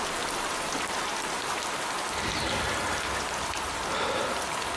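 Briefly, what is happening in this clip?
Steady rain falling, heard faintly through an open doorway.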